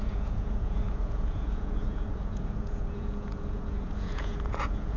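Steady drone of a ferry's engines with a low hum, under wind rumbling on the microphone on an open deck. Two brief clicks come about four and a half seconds in.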